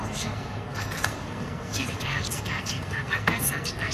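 Hushed, whispered talk close to the phone's microphone, with a low steady hum of the room beneath.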